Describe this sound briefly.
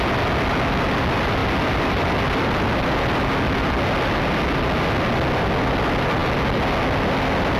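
Gasoline engine and propeller of a Yak 54 RC aerobatic plane in flight, heard from a camera on the rudder in the airflow: a dense, steady rush of engine, propeller and wind noise.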